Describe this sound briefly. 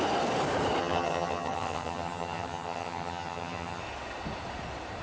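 Horn of an Amtrak GE P42DC Genesis locomotive sounding the grade-crossing signal as the train approaches: long, long, short, long.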